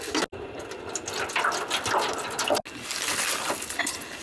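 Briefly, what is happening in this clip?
Food being prepared at a camp table in a series of short cuts: wet, squishy handling of food and liquid with scattered clicks and knocks.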